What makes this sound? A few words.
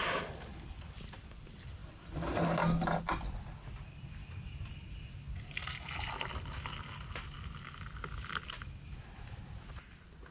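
camping stove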